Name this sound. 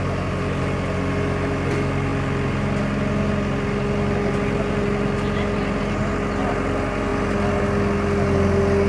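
combine harvester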